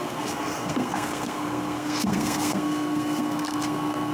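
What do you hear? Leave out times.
CCI Citron surface grinder running, its motors giving a steady hum with several fixed tones.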